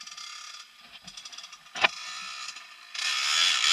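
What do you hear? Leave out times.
Dirt bike engine revving up and dropping back in repeated surges, heard thin and rasping with little low end.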